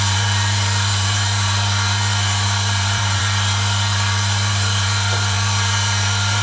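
Motor-oil friction test rig running under a 1 kg load: a steady electric-motor hum with an even hiss of metal rubbing on the spinning, oil-fed wheel. The test gauges how much friction and wear the oil lets through.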